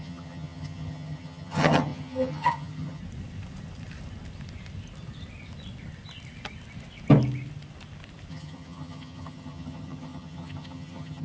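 Wood-burning cast-iron stove: the firebox door's metal latch and door clank open about one and a half seconds in, with a second loud metal clank a few seconds later. Between them the wood fire crackles with faint pops.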